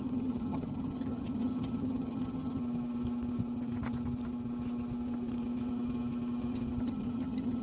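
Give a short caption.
A steady electrical hum with a low tone, with faint scattered clicks and taps from eating food by hand.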